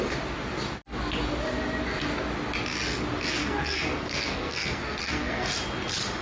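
Spinning reel being handled and fitted back together by hand: a run of faint, short rasping scrapes, about two a second, coming quicker near the end.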